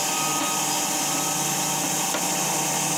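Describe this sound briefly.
Circular table saw running and cutting through a thick block of red hardwood, a steady machine hum under the noise of the blade in the wood.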